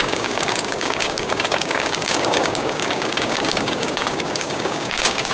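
Wood logs burning in a fireplace: a faint hiss under frequent, irregular small crackles and pops, with one louder pop near the end.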